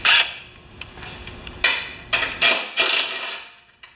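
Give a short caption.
Sharp, irregularly spaced clicks and knocks from a cordless drill with a half-inch socket working on the bolts of a Craftsman snowblower's auger housing.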